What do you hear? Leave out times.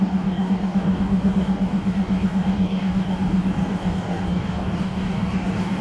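A standing passenger train's diesel engines and air-conditioning plant running steadily.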